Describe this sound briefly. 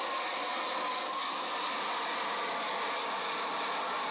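Lockheed Martin F-35B's Pratt & Whitney F135 jet engine running loud and steady in short-take-off/vertical-landing mode, with the lift-fan door open and the rear nozzle swivelled down.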